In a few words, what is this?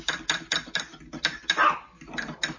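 spoon stirring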